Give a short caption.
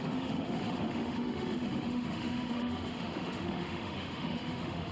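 Freight train passing close by.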